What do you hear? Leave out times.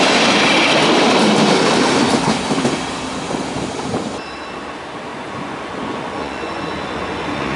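Stadler GTW 2/6 diesel railcar approaching and running past.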